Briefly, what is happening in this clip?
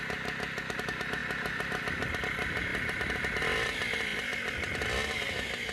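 Yamaha 5 hp air-cooled outboard engine running steadily.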